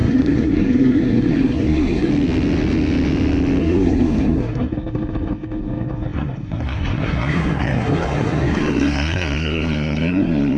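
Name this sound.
dirt bike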